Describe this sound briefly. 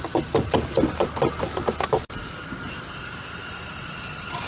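Wire hand whisk beating thick cake batter in a stainless steel bowl set over a steaming pot.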